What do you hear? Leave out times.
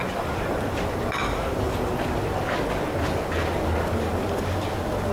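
Wooden bolo palma skittles and balls knocking together on the sand as the fallen pins are gathered and set back up.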